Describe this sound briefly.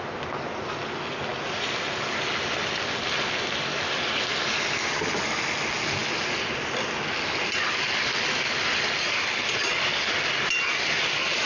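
Raw chicken pieces sizzling as they fry in hot oil with onions and turmeric in a heavy black pot.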